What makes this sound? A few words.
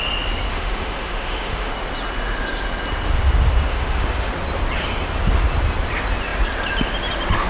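insect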